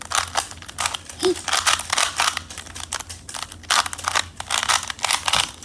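Original Rubik's brand 3x3 plastic cube being turned by hand while it is solved: a quick, uneven run of clicks and clacks as the layers snap round, with short pauses between bursts of turns.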